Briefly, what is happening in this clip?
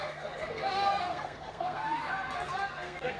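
Overlapping voices of an audience talking among themselves during a stage show, with a steady low hum underneath.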